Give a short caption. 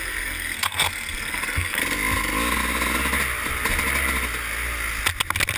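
Engine of an off-road trail bike running and revving up and down as it is ridden, heard from a helmet-mounted camera. Several sharp knocks break through.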